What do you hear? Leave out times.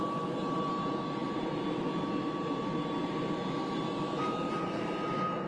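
Satellite radio signals played as sound.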